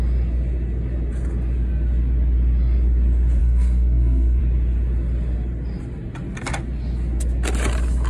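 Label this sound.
packaging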